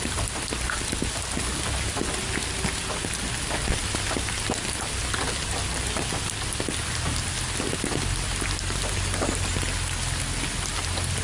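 Steady rain with many individual drops tapping close by, one louder drop about three and a half seconds in, over a low rumble.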